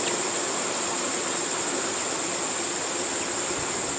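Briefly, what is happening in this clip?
Steady high-pitched drone of insects, a rapid continuous trill, with a few faint short chirps scattered through it.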